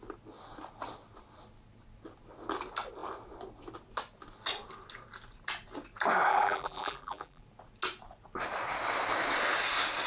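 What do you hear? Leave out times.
Close-miked chewing and crunching: a mouthful of raw fermented skate with red pepper paste in a perilla leaf, bitten and chewed with many sharp crunches.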